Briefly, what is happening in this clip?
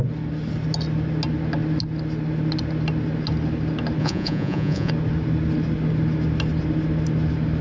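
Scattered metallic clicks and knocks of a wrench working the 12 mm belt tensioner bolt, over a steady low hum.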